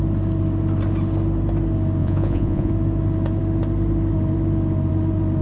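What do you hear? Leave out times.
Caterpillar mini excavator's diesel engine running steadily under hydraulic load as the arm and log-splitter attachment are moved, with scattered metallic clanks and knocks from the attachment and linkage.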